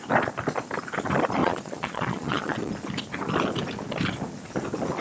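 Moving passenger train's wheels clattering on the track: a dense, uneven run of knocks.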